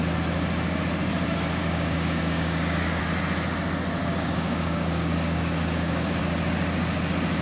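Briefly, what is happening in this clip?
Large band sawmill running steadily: a continuous loud mechanical hum and hiss that does not break.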